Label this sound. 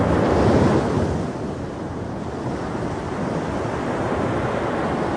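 ocean waves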